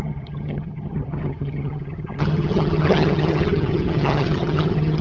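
Small outrigger boat's motor running steadily. It gets abruptly louder about two and a half seconds in.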